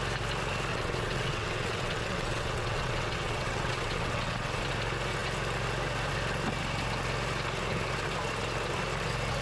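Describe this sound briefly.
Small air-cooled gasoline engine mounted on a horse-drawn corn binder, running at a steady speed to drive the cutting mechanism as the machine moves through standing corn.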